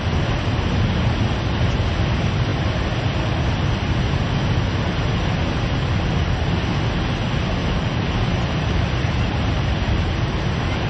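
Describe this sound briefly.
Steady wind rushing over the microphone and the wash of the sea aboard a moving ship, with a low rumble underneath.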